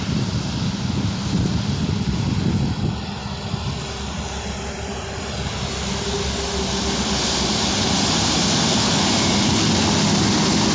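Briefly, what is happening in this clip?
Heavy goods trucks passing on a wet highway: diesel engines droning steadily and tyres hissing on the rain-soaked road.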